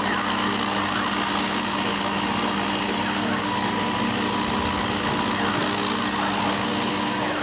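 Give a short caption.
Sherline 5410 CNC mill running steadily.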